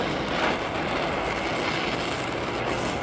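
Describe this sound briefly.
Oxy-fuel cutting torch hissing steadily as it heats and cuts through a seized, rusted bolt on the cast-iron block's front cover, throwing sparks.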